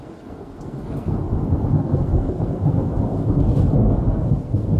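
Thunder rumbling after a nearby lightning flash: a deep rumble that swells from about a second in to its loudest about four seconds in, then eases slightly.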